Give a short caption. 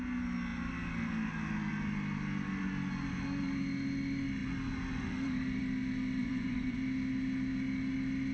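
Triumph Daytona 675's three-cylinder engine running at steady high revs under a steady rushing noise.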